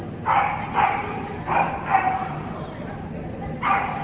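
A dog barking, five short barks spread across the few seconds, with the last near the end.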